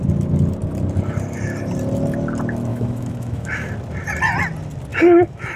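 Maybach 57S's twin-turbo V12 rising in pitch under hard acceleration for the first couple of seconds, then settling into a steadier drone, heard from inside the cabin. A man laughs near the end.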